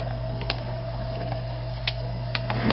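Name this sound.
hum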